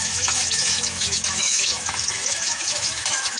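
Chopped garlic sizzling in hot oil in a wok while being stirred, with frequent sharp crackles and pops.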